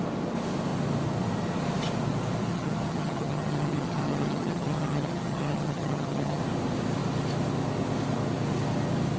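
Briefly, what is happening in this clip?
Fishing boat's engine running steadily under way, a low drone over the rush of wind and water, with a few faint clicks from time to time.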